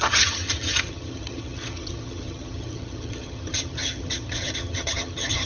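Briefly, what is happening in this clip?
Felt-tip marker writing on notebook paper.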